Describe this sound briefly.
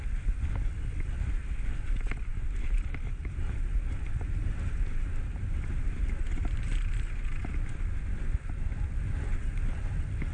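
Wind rushing over the microphone of a bicycle-mounted camera while riding, a steady low rumble mixed with tyre noise on pavement, with a few faint ticks scattered through it.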